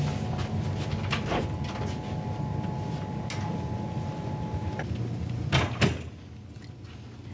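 A heavy room door with a lever handle being opened and shut behind them: a few light clicks of the handle, then two sharp knocks as it closes and latches about six seconds in. A steady low hum stops as it shuts.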